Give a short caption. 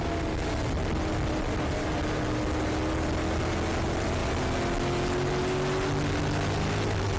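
Loud in-car sound of a TVR Griffith's Ford V8 racing engine under hard use, its pitch falling as the car slows for a corner and climbing again under acceleration, over heavy road and wind noise.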